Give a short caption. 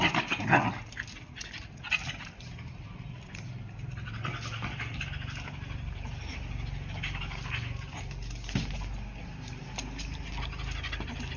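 A dog scuffling with a baby monkey.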